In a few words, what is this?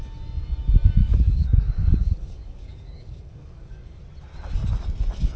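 wind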